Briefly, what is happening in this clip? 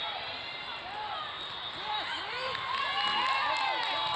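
Indoor volleyball play.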